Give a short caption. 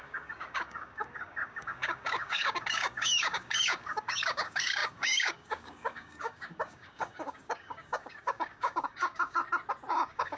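Chukar partridge calling: a long, rapid run of short repeated notes.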